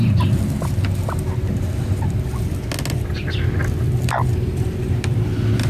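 Light rustling and scattered clicks of hens shifting in wood-shaving nest-box bedding, with a cluster of clicks about two and a half seconds in and one short rising squeak a little past halfway, over a low steady hum.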